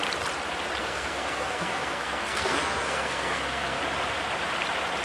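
Steady rush of flowing river water, running evenly with no breaks.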